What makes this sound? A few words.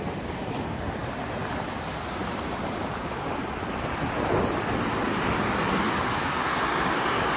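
ocean surf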